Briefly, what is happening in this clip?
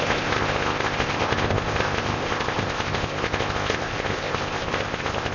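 Rain falling quite hard, a steady dense patter of drops.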